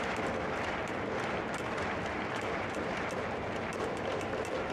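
Baseball stadium crowd clapping: a steady crowd noise with many sharp, irregular claps standing out.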